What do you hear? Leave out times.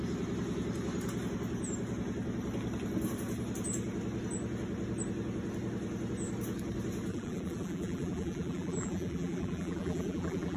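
A steady low machine hum made of several even pitches.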